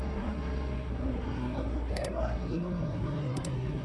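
Wind buffeting a GoPro action camera's microphone as a bicycle rides down a town street, mixed with the steady sound of motor traffic. A voice is heard briefly about halfway through.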